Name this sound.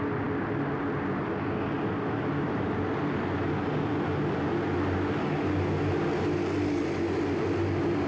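traffic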